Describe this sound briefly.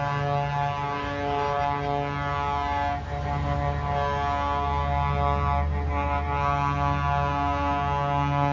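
Bus horns honking in a parade.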